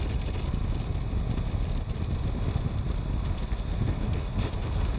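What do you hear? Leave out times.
Steady wind rush over the microphone mixed with the running single-cylinder engine of a Yamaha Ténéré 250 motorcycle cruising at road speed, heard from on the bike itself.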